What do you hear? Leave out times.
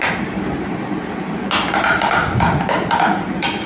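Steel spoon beating thick flour batter in a glass bowl, clinking against the glass in irregular runs of quick ticks.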